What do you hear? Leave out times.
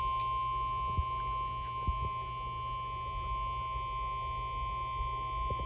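NOAA Weather Radio warning alarm tone, a steady 1050 Hz tone through a handheld weather radio's speaker.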